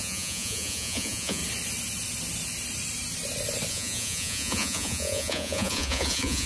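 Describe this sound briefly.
Steady background hiss.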